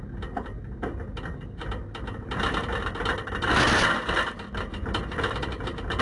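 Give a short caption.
A camera rattling in a bicycle basket as the bike rides along, a dense, irregular clatter that gets louder.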